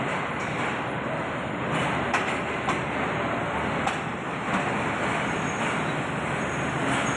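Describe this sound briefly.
Passenger coaches of an arriving train rolling slowly past a station platform, their wheels running on the rails with a steady rumble and scattered sharp clicks.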